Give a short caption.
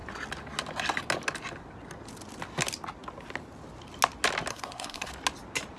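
Hands working electrical cable: scattered clicks, taps and crinkling of the wires and their plastic insulation as they are stripped and twisted together.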